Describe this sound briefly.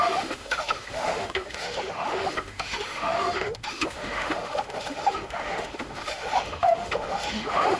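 A large aluminium pot of punch being stirred briskly with a stick, the liquid swirling and sloshing as cane sugar is poured in and stirred to dissolve.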